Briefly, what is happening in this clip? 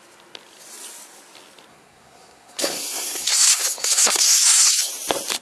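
Handling noise.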